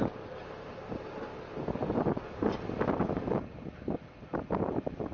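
Vehicle engine idling steadily, with wind rumbling on the microphone and voices talking in short bursts from about one and a half seconds in.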